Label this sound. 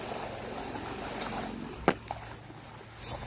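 water flow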